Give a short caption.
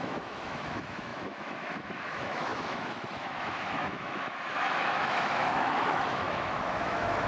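Motorway traffic passing below: lorries, cars and a coach, a continuous tyre and engine noise that swells and eases several times as the heavier vehicles come through.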